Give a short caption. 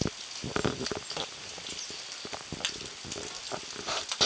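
Sleet pattering and ticking on ice-glazed branches and snow, a steady hiss with many irregular sharp ticks.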